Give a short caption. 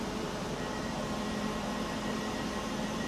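Steady mechanical hum from a Northern passenger train standing at the platform, its onboard machinery running with a few steady tones over an even hiss.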